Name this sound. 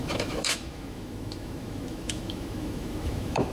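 shifter parts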